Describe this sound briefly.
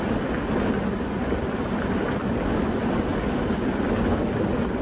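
Wind buffeting the microphone and tyres rolling over a gravel road on a moving e-bike.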